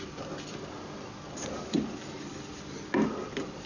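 Steel sharpening fixture being shifted by hand on a magnetic table: mostly quiet handling, with a soft knock about two seconds in and a sharp knock of metal on metal about three seconds in.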